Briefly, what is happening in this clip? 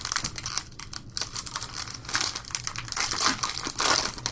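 A foil trading card pack being torn open and its wrapper crinkled by hand.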